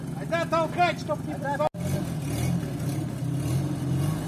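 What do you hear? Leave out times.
UAZ off-road vehicle's engine running hard under load as the stuck 4x4 tries to drive out of deep mud.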